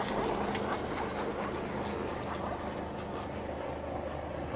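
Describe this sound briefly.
Motorised iron chekku (rotary oil press) running steadily, its rotating pestle crunching dried coconut pieces in the bowl, with a constant machine hum under the crackle of breaking copra.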